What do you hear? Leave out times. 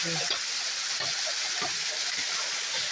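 A small hand digging tool knocking and scraping into soil and quartz vein rock: a handful of short, sharp knocks at irregular intervals.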